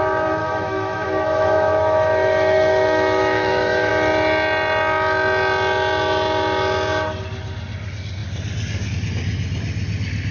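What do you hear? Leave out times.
Freight locomotive's air horn sounding the grade-crossing signal: two long blasts, a short one.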